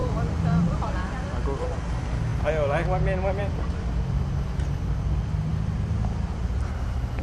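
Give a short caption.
Scattered bits of people talking over a steady low background rumble.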